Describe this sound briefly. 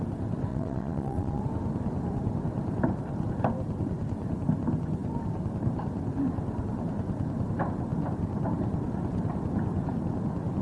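Indistinct voices over a steady background rumble, from an old audio cassette recording. It is muffled.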